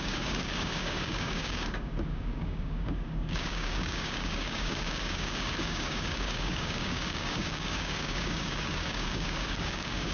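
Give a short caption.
Heavy rain hitting a moving car in a severe thunderstorm, over a steady low rumble from the car on the wet road.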